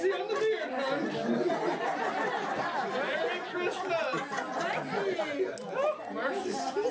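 Several people talking over one another: indistinct chatter from a roomful of people, with no single voice standing out.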